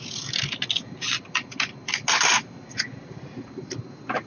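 Scissors cutting a paper business card: a light rustle of handling, then a run of short, sharp snips, the loudest a little past two seconds in, with a few fainter ones after.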